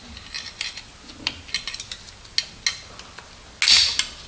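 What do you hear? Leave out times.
Small metal clicks and taps of a hand brake-line flaring tool being worked loose from a freshly flared steel brake line.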